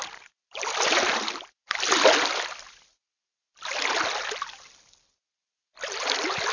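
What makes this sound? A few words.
water splash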